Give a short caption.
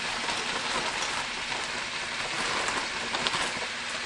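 Frozen broccoli florets sizzling and crackling steadily in olive oil that was preheated for two minutes: ice on the frozen florets spitting in the hot oil.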